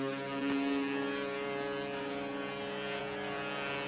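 Ship's horn sounding one long, steady blast.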